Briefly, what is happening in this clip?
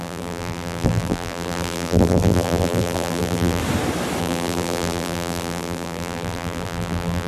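Small Gulf of Mexico surf breaking and washing up a sandy beach in a steady hiss.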